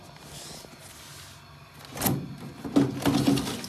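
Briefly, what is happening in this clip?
Pleated furnace air filter being pulled out of its slot in the furnace cabinet: a few knocks and sliding scrapes of the filter frame against the sheet-metal rack.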